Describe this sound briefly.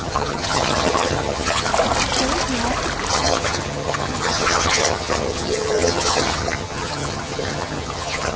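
Sea water lapping and splashing in short irregular washes, with faint voices now and then.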